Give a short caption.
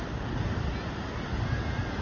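Ocean surf breaking and washing up the sand around wooden pier pilings: a steady rushing with louder rumbling swells as waves come in.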